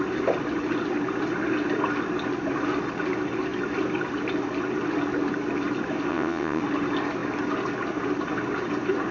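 Lake water lapping and sloshing around a German Shepherd wading chest-deep, over a steady hum.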